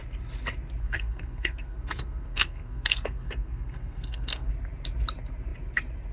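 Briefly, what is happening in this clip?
A person chewing a mouthful of soft flaked tuna in sauce.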